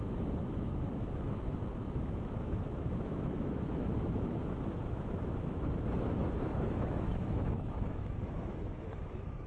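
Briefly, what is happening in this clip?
Steady wind rush on the microphone over a motorcycle running at road speed.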